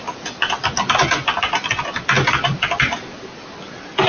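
Typing on a computer keyboard: a quick, irregular run of faint key clicks that stops about three seconds in.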